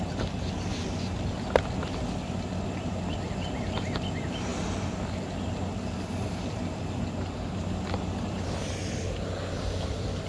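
Steady outdoor background noise with a low hum. A sharp click comes about one and a half seconds in, and a few faint short high chirps follow a little later.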